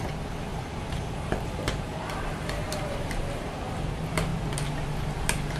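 Metal spoon stirring curd and spices in a small glass bowl: faint, scattered light ticks of the spoon against the glass, about one a second.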